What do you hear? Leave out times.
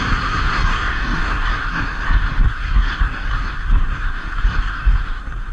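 Sled runners hissing and scraping over the packed snow of a toboggan run at speed, with many small knocks and thumps from bumps in the track; the hiss swells and eases as the sled runs on.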